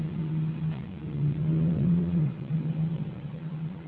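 A steady low mechanical hum, swelling slightly partway through.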